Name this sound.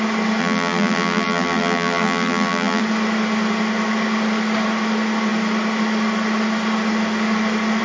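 welder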